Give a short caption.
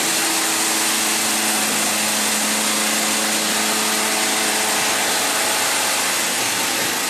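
Electric-motor CS300 concrete scarifier running steadily, its cutter drum chipping an old epoxy coating off a concrete floor: a loud, even hissing clatter over a steady motor hum.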